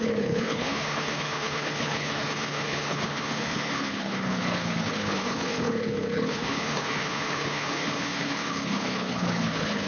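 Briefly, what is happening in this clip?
Toro CCR 2450 snowblower's two-stroke engine running on its own, its speed hunting.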